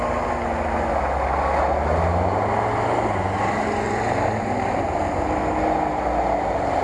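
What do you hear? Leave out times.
Engines of off-road vehicles revving up and down as they drive through mud one after another: Lada Nivas.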